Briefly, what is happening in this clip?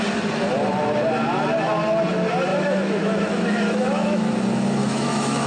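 Several bilcross race cars' engines revving and accelerating hard together, pitches rising and falling.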